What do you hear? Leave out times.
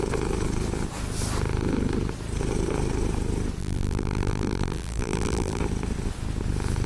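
Domestic cat purring close to the microphone while having its chin scratched.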